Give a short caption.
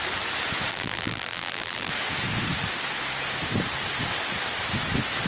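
Steady background hiss.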